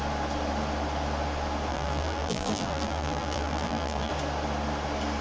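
Steady low hum of room noise, with a brief clack about halfway through.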